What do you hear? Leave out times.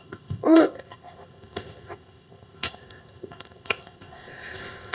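A boy chewing a sticky sour gummy candy.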